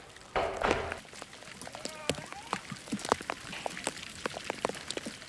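Rain falling outside an open door, a steady hiss with scattered drops ticking, and a louder rush of noise about half a second in.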